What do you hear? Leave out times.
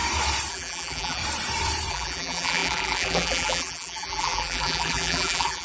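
Large band sawmill running and sawing through a big mango log.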